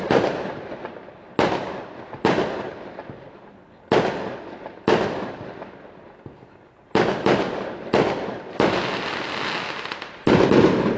Fanshucuo, Shuilin Township - Fireworks sound
Fireworks sound, Firecrackers, Small village, Traditional New Year
Zoom H2n MS +XY